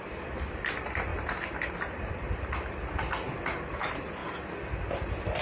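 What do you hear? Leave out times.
Hard plastic parts of a Luvlap Comfy baby walker's frame and wheel housings clicking and knocking as they are handled and fitted together by hand, in irregular clatters.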